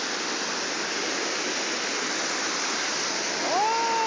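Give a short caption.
Heavy rain falling steadily on a flooded street, an even hiss of water throughout.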